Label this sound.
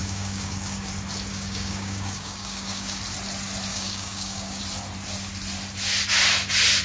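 scrub brush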